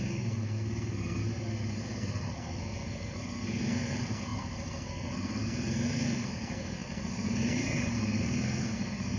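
Honda Transalp's V-twin engine running at low speed, the throttle opened and closed a few times so the engine note rises and falls.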